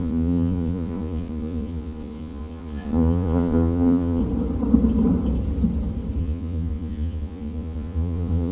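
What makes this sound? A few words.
rumble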